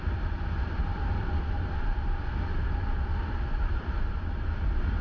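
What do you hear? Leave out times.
Steady wind rush on a moving camera's microphone, with the continuous scrape and hiss of a snowboard sliding down a snow slope.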